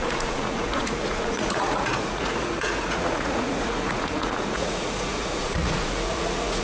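Kitchen utensils and cookware clicking and knocking at irregular moments over a steady mechanical hum, with one heavy low thump about six seconds in.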